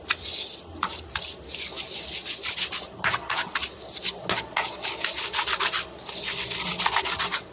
Kneading dough in metal pot
Performed foley recording of a person kneading or mashing corn dough in a metal pot.
Sennheiser 416 into Neve Portico, Reaper.
masa, maiz, amasando, table, pot, metal, olla, foley, hands, recording, knead, kneading, dough